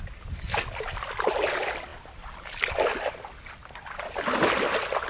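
Wading through shallow, weedy water: a few slow sloshing steps, each a swish of water about a second long.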